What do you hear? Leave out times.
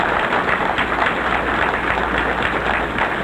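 An audience applauding in welcome: a steady, dense round of many hands clapping.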